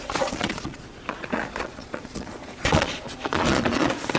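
Car carpet being laid back down and pressed into place by hand: scattered rustling, scuffing and soft taps, busier near the end.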